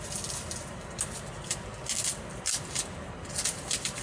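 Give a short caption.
Irregular bursts of rustling, crinkling and small clicks and taps from things being handled at close range.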